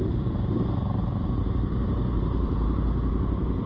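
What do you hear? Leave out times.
Sport motorcycles running in a pit lane: a steady close engine idle under the engines of other bikes that rev up and fall back as they ride off one after another.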